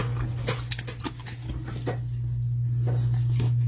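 Light clicks and rustles of plastic card toploaders and trading cards being handled with nitrile-gloved hands, coming in short scattered taps mostly in the first two seconds, over a steady low hum.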